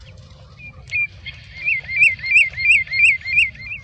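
An animal calling: a few faint high notes, then from about two seconds in a louder rapid series of about seven short, arching high notes, roughly three a second.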